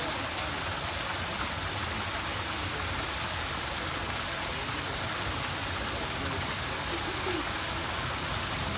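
Small artificial waterfall splashing steadily into a rock pool.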